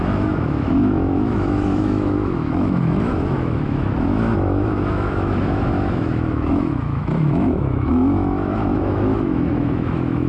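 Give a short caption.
Off-road dirt bike engine being ridden hard on a trail, the revs rising and falling continuously as the throttle is worked on and off, with rattling from the bike.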